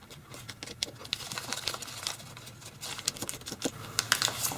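A square sheet of origami paper being folded and pressed flat by fingers: faint, scattered crinkles and light ticks of the paper creasing, busier in the second half.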